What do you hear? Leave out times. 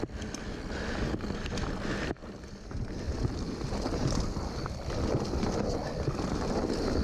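Mountain bike rolling fast down a rocky dirt trail: steady rumble of the tyres over gravel with constant small rattles and knocks from the bike, under wind buffeting the handlebar-mounted camera's microphone.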